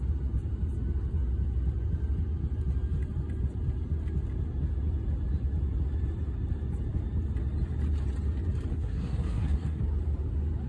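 Jet airliner's engines at takeoff power and its wheels rolling fast on the runway, heard inside the passenger cabin: a loud, steady, deep rumble.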